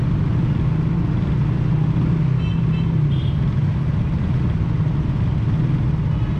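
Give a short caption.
Motorcycle engines idling in stopped traffic, a steady low hum, with short horn toots from other vehicles now and then.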